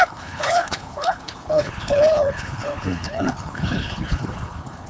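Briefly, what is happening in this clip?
A toddler's voice.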